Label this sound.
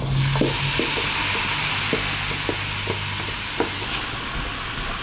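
frying food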